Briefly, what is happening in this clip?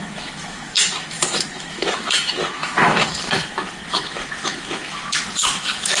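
Close-up eating sounds: wet chewing and lip smacks, broken by sharp irregular clicks and smacks as food is eaten by hand.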